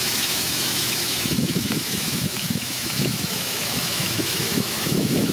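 Shrimp sizzling in oil on a large flat pan, a steady hiss, while a metal spatula stirs and turns them.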